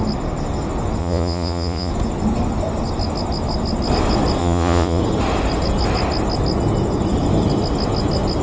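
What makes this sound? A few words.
insect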